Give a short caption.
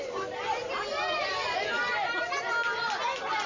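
Many voices talking at once, children's voices among them: the chatter of a gathered crowd.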